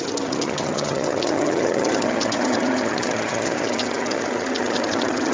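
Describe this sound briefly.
Ferrari 599 GTB's V12 heard faintly at a distance.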